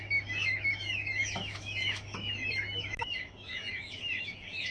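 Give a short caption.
A group of newly hatched peachicks peeping continuously, many short, high, downward-sliding chirps overlapping.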